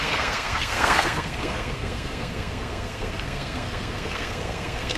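Small waves lapping and washing up on a sandy beach, with a louder wash about a second in over a steady low rush of sea and breeze.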